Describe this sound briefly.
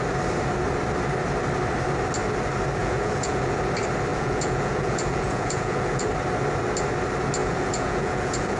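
Typing on an Android tablet's on-screen keyboard.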